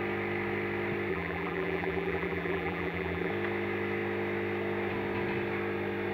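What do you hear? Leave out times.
Aquarium air pump humming steadily, an even mains-frequency drone with no change.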